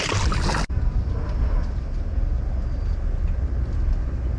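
A short burst of hissing noise for under a second that cuts off abruptly, then a steady low outdoor rumble.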